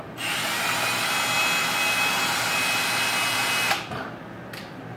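Cordless drill driving a drill winch, running steadily with a high whine as it winds in the crane's lifting cable. It starts about half a second in and stops about four seconds in.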